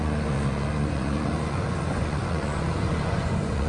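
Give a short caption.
Hitachi hydraulic excavator's diesel engine running steadily under load as it digs soil, with a few brief clanks.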